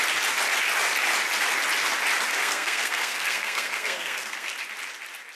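Audience applauding in an auditorium: dense, steady clapping that slowly dies away near the end, with a brief voice audible a little past three and a half seconds in.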